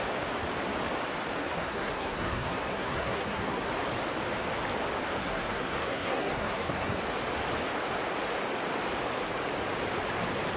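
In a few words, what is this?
rushing water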